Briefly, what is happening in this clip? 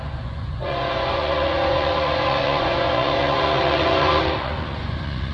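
Air horn of a Florida East Coast freight train led by GE ES44C4 locomotives, blowing a series of long and short blasts for the grade crossing and growing louder as it nears.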